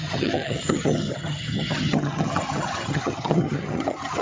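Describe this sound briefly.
Wind buffeting the microphone in uneven gusts over choppy lake water, with the water lapping around the kayaks as they are paddled.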